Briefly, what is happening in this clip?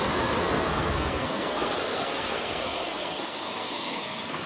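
Ocean surf breaking and washing up a pebble beach, with wind buffeting the microphone.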